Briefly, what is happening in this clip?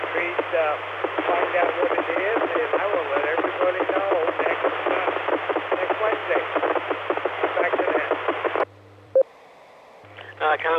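An amateur radio operator's voice received over the club's FM repeater, sounding thin and narrow like radio audio, with a faint steady low tone around 100 Hz underneath, the repeater's sub-audible CTCSS tone.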